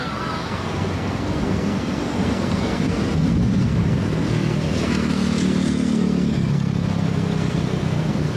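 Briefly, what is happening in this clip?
Thunder rumbling over the sea.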